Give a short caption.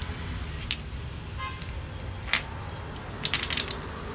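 Steel die stock clinking and scraping against a steel pipe guide as it is set in and slid into the guide by hand, test-fitting the die. A few light metal clinks.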